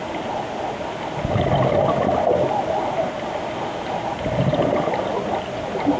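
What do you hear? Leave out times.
Scuba diver's regulator exhalations underwater.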